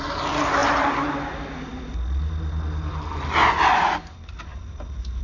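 A vehicle passing by: a rushing sound that swells about half a second in and then fades, over a steady low rumble, with a brief louder rush about three and a half seconds in.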